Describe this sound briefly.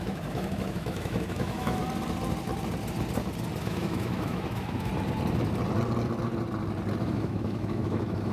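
Engines of a slow procession of hot rods and classic cars running at low revs as they roll past, a steady rumble throughout.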